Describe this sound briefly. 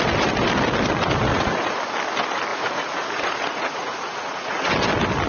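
Wind rushing over the microphone of a camera on a moving motorcycle.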